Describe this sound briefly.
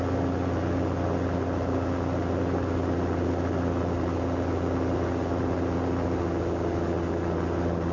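Osprey 2 amphibious seaplane's piston engine and propeller droning steadily in cruise, heard inside the cockpit with airflow noise.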